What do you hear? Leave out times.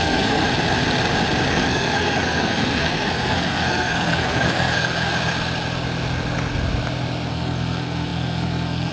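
Boat outboard motor running under way.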